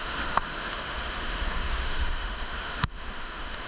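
Rushing river water with wind buffeting the microphone, and a sharp knock about three seconds in.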